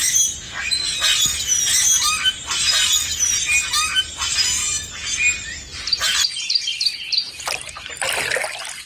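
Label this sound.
birds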